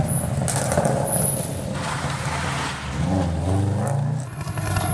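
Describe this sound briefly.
Subaru Impreza rally cars' flat-four engines driven hard, the pitch climbing and dropping back again and again through gear changes and lifts, over several passes.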